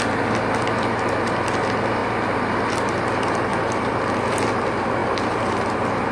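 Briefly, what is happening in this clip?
Thin plastic carrier bag crinkling in scattered short crackles as a cat pushes into it, over a steady background hiss and low hum.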